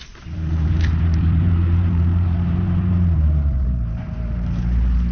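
A motor vehicle's engine comes in suddenly about half a second in and runs steadily with a low hum. Its pitch drops a little past halfway through.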